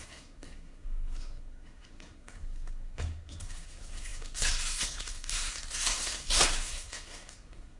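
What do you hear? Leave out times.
Foil trading-card pack wrapper crinkling and tearing as it is opened by hand, in two spells of rustling.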